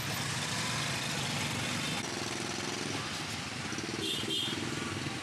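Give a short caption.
Steady street traffic noise from passing vehicles, with indistinct voices talking nearby.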